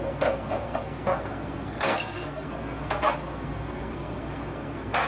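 Short metal knocks and scrapes of pliers and hands working the gas valve loose on a stove's sheet-metal frame, about a half-dozen scattered through, the longest and loudest near the end.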